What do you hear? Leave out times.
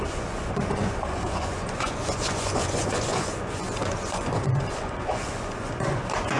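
Paper templates rubbing and sliding on a steel welding table.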